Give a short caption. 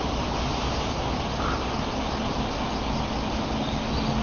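Steady background hiss, with a few faint short chirps.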